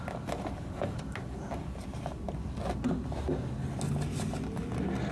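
A few scattered light clicks and taps over a quiet room background, the sharpest about three seconds in.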